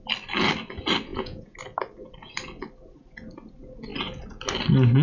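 Mouth-close chewing of a crunchy corn-and-potato snack: scattered small crunches and clicks. About five seconds in, a short rising 'mm' is hummed through the mouthful.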